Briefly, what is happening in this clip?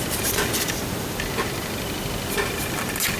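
Small punched paper circles being folded in half and creased between the fingertips: faint, scattered paper crinkles and light clicks.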